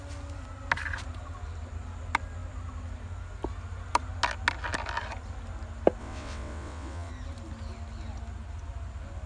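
Small fish being worked off a fishing hook by hand, with its bamboo rod and line close by: scattered sharp clicks and taps, a brief cluster of them about three and a half to four and a half seconds in, over a steady low rumble.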